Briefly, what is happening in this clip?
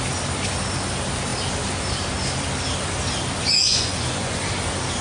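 A bird chirping in short, high, repeated notes.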